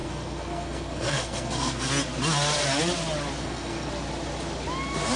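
Dirt bike engine revving hard, its pitch rising and falling, during a big ramp jump. Voices start shouting near the end.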